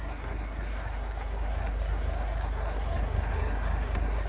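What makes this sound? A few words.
van engine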